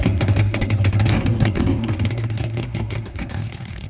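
Car engine running: a steady low rumble with fast pulsing, fading away near the end.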